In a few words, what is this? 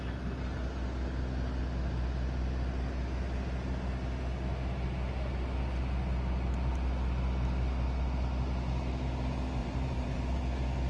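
engine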